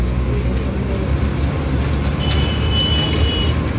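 Steady low rumble of road traffic and a moving vehicle, with a thin high tone held for about a second midway through.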